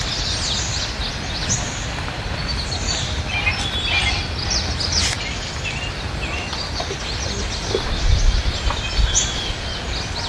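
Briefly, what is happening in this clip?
Forest birds chirping and trilling all through.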